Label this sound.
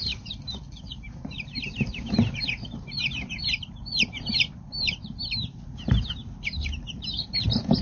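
chick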